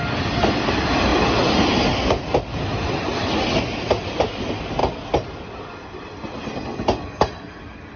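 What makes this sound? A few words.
train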